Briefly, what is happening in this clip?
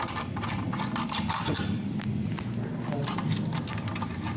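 Hands handling a bare motherboard: irregular small clicks, taps and rustles of fingers and plastic against the board.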